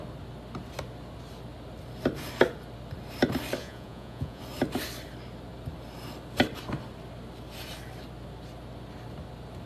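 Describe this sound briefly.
Kitchen knife cutting a peeled potato on a wooden cutting board.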